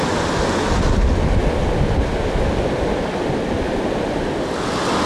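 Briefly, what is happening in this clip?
Steady rushing of river water.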